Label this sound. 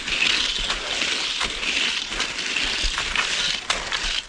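footsteps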